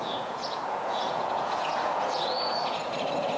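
Birds chirping with short high calls over a steady rushing background noise that grows louder in the middle.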